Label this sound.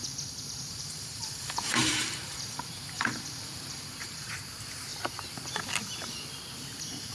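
knock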